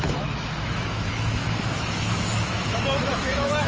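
A vehicle engine running low and steady under outdoor background noise, with one sharp click shortly after the start and a faint distant voice near the end.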